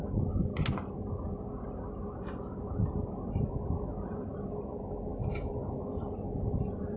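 Steady low hum and whir with a faint steady tone, broken by a few light clicks.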